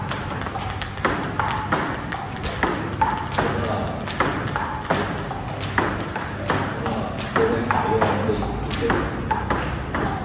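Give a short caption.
Table tennis multiball practice.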